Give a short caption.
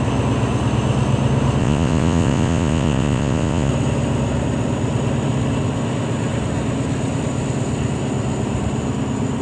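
Diesel locomotive of a freight train running steadily at low power, with a low, even engine drone.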